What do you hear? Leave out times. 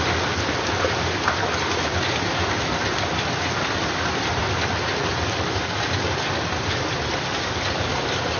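Sudden heavy downpour, a cloudburst: a steady hiss of rain.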